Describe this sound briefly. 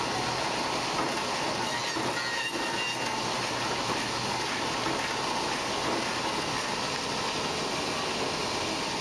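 Wooden-hanger shaping machine running steadily while it machines a clamped stack of hanger blanks: a dense, even mechanical hiss with no break.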